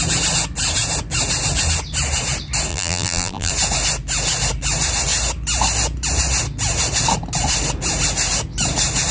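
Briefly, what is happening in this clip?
Greater coucal nestling hissing loudly as it begs.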